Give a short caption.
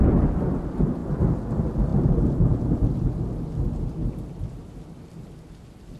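Thunderstorm: steady rain with two long rolls of thunder.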